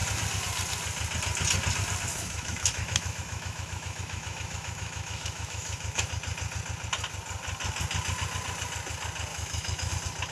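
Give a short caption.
Mahindra Jivo 245 DI compact tractor's two-cylinder diesel engine running steadily as it works the field, a fast even chugging.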